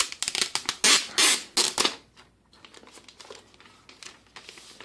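Thin plastic protective wrap handled and pulled off by hand, rustling and crackling: a loud run of crinkles over the first two seconds, then quieter scattered crinkling.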